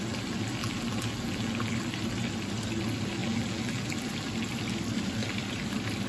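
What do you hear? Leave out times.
Pot of chicken pieces boiling in water on an electric hob: a steady bubbling hiss over a steady low hum, with a few light clicks.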